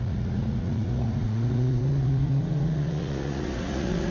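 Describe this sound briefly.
2017 Honda Civic Type R's turbocharged 2.0-litre four-cylinder engine, heard from inside the cabin, revving up and falling back over and over as the car is driven hard through corners. There are a few brief dips where the throttle is lifted.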